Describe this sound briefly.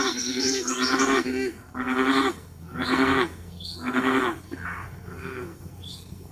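Frogs croaking.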